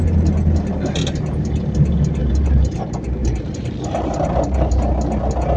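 Car engine running at low speed, heard from inside the cabin as a steady low hum that shifts about three seconds in.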